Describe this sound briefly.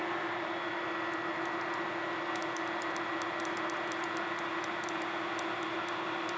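Electric shop machinery running steadily: a constant motor hum with a steady whine over a rushing hiss, starting abruptly.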